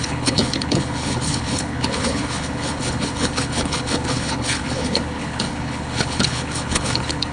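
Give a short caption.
A tissue wiping and rubbing over a floppy drive's metal chassis.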